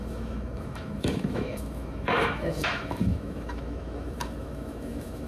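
Scattered knocks and clicks of kitchen items being handled on a stone countertop and a plastic cutting board. The loudest is a sharp knock a little over two seconds in, with smaller taps around it.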